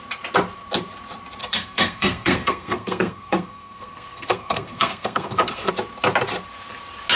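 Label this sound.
hammer and chisel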